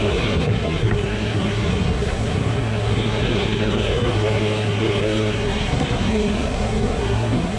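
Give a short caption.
Volvo EC380E excavator's diesel engine and hydraulics working under load as the machine digs and swings, the engine note shifting as the load changes.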